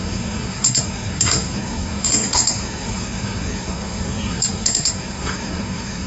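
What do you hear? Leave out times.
Computer mouse clicking.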